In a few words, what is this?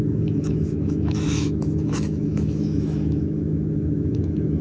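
spoon in cornstarch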